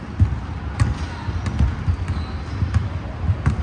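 Basketballs bouncing on a hardwood gym floor: irregular low thumps, several balls at once, with a few sharper smacks among them, in a large echoing hall.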